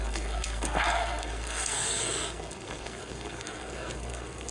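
Light clicks and handling noises of chopsticks against a wooden dish as food is taken and eaten. A short noisy burst comes about a second in, and a brief hiss follows about two seconds in.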